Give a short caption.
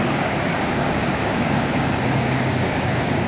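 Shallow rocky river rushing steadily over stones and boulders.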